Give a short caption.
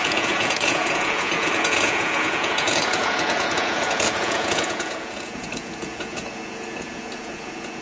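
Gear-cutting attachment on a metal lathe, its spinning cutter milling the teeth of a small metal bevel gear.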